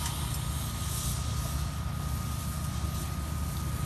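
BioLite wood-burning camp stove running with its fan on and a pot at a hard boil: a steady low rumble and hiss with a faint constant high whine.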